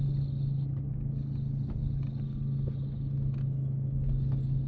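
A boat motor running with a steady, even hum that starts abruptly just after the beginning.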